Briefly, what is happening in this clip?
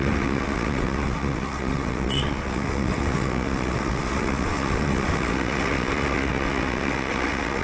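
Wind buffeting the microphone with a motorbike's engine running underneath while riding along a street.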